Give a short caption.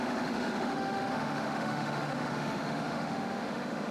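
Allis-Chalmers 8550 four-wheel-drive tractor's turbocharged 731 cubic inch engine running steadily.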